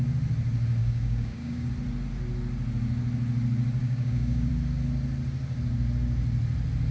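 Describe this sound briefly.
A steady low engine hum whose pitch drifts a little.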